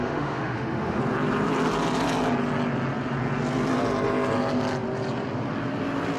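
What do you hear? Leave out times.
Several oval-track race car engines running at racing speed around a short oval.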